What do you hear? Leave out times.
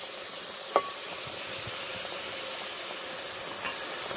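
Fish pieces frying in hot oil and spice paste in a metal pot over a wood fire, sizzling steadily, with a ladle stirring and clinking against the pot now and then.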